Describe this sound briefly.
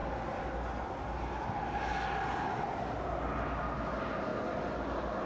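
CP SD40-type diesel locomotives running.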